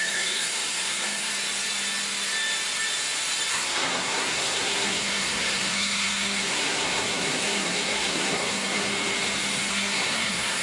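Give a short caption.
Sawmill machinery running: a steady motor and hydraulic hum with a constant low tone under broad mechanical noise.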